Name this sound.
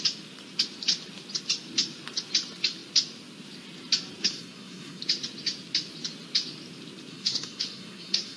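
raindrops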